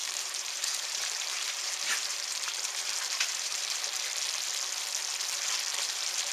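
Cornstarch-thickened onion-and-mushroom gravy with beef patties sizzling and bubbling in a skillet turned up to a boil: a steady hiss with a few faint ticks.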